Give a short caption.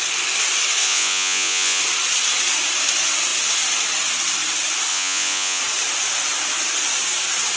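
Steady hiss with a faint hum underneath: the running noise of KATO N-scale model trains on the layout's track.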